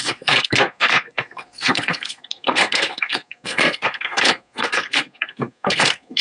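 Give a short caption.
Plastic and metal lipstick tubes and lip gloss bottles clicking and knocking on a wooden tabletop as they are set down and shuffled one after another, in quick irregular taps.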